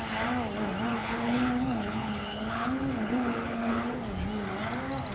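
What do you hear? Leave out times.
Electric motor and propeller of an Extreme Flight MXS aerobatic radio-control plane in flight: a steady buzzing tone whose pitch dips and rises several times.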